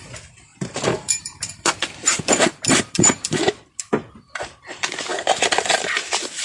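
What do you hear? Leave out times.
Rice batter for chakuli pitha being mixed by hand in a vessel: irregular wet sloshing and squelching, with scattered sharp clinks and jingles.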